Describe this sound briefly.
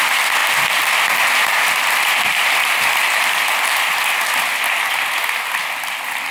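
Large audience applauding.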